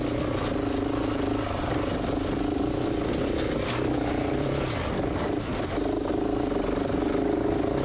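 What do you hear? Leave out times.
KTM 690 Enduro R's single-cylinder four-stroke engine running at a steady, low-pitched pull. It has brief dips in level and a few knocks scattered through.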